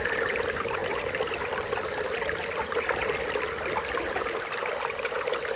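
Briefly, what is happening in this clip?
Small brook babbling and trickling steadily.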